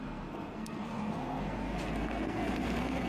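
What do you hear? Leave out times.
City bus's diesel engine driving past close by.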